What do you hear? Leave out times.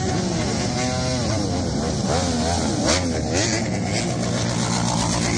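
A procession of motorcycles, sport bikes and cruisers, riding past one after another. Their engines rise and fall in pitch several times over a steady engine hum.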